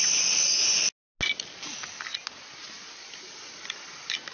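Night insects trilling in a steady high chorus that cuts off suddenly about a second in. After that it is near quiet, with a few faint sharp clicks.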